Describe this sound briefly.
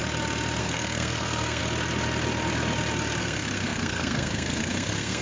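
Tractor engine running steadily, heard from the driver's seat.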